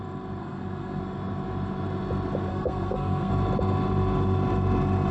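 Rotary snowplough clearing the line, pushed by a diesel locomotive and approaching: a steady machine hum with several tones, growing louder, as the rotor throws snow aside. A few short knocks come about halfway through.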